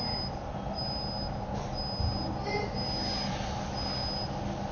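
Refrigerator door-open alarm beeping: five high-pitched beeps, each about half a second long, about one a second, the sign of a fridge door left open. A steady low hum runs underneath.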